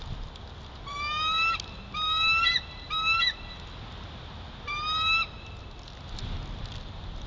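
Bald eagle calling: four drawn-out, slightly rising cries, three close together and a fourth about a second and a half later.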